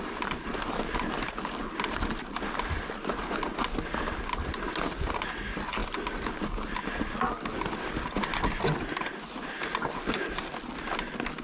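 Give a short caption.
Mountain bike descending a rough dirt trail: tyres running over dirt and rock, with frequent irregular knocks and rattles from the bike over the bumps and a low uneven rumble.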